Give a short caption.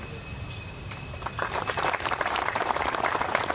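A steady low background rumble.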